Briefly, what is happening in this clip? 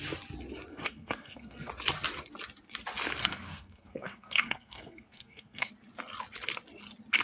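Close-miked eating: biting and chewing fried chicken, with crunching and many irregular wet mouth clicks.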